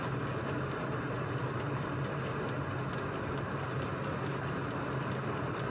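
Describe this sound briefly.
Steady rushing rain from an ambient rain-sound track, with a few faint sharp pops.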